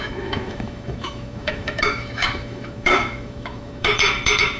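A serving utensil clinking and scraping against a dish: a few light clicks, a stronger ringing clink about three seconds in, and a quick cluster of clinks just after four seconds.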